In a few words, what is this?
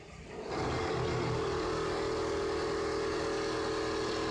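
sewing machine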